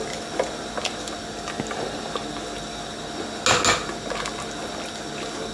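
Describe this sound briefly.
Wooden spoon stirring freekeh into broth in a stainless steel pot: liquid sloshing with light knocks of the spoon.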